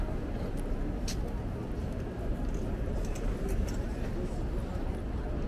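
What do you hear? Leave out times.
Busy city street ambience: indistinct chatter from many people over a steady low rumble, with scattered sharp clicks.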